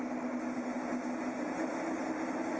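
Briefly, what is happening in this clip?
Airbus A380-861 jet engines running on the ground, a steady roar.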